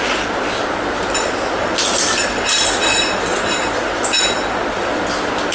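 Metal spoons clinking against ceramic bowls while eating noodles: several short, sharp ringing clinks starting about two seconds in, the loudest near three and four and a half seconds, over a steady background hiss.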